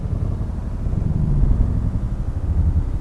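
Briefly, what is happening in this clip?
Wind buffeting a body-worn camera's microphone.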